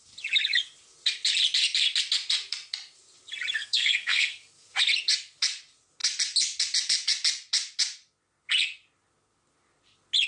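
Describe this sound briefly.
Budgerigar chirping and warbling in bursts of fast, high chirps separated by short pauses.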